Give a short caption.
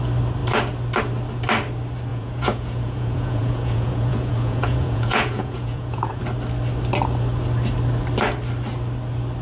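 Chef's knife chopping bell peppers on a plastic cutting board. The blade knocks sharply on the board in short runs, with pauses between them, over a steady low hum.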